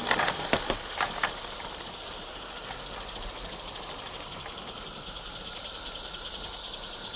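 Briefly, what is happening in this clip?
Small live-steam garden railway train running, heard from on board a wagon: the little wagons rattle and their wheels click over the track, with a hiss of steam from the locomotive.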